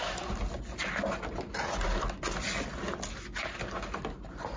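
Pages of a hardcover picture book being turned and pressed flat by hand: paper rustling and sliding, with a few short crisp clicks and taps.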